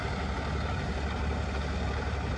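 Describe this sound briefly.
Combine harvester and tractor with grain cart running in a corn field, heard as a steady deep engine rumble.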